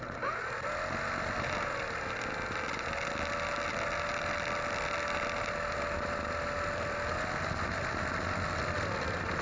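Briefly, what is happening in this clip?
Onboard sound of a Dynam Pitts electric RC plane in flight: air rushing over the camera's microphone and the whine of its electric motor and propeller, the whine's pitch dipping and recovering several times with throttle.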